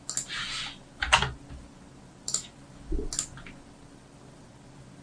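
A few faint, sharp clicks of a computer mouse, about a second apart, over near silence.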